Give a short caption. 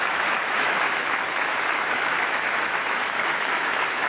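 A large audience in an auditorium applauding steadily.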